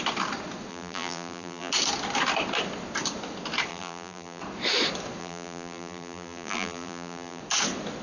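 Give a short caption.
Typing on a computer keyboard: irregular runs of faint key clicks.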